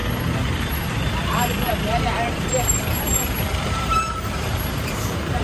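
Street traffic: a bus and other vehicles driving past close by, their engines making a steady low rumble.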